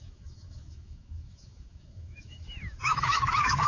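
Domestic tom turkey gobbling once, loudly, about three seconds in after a quiet stretch.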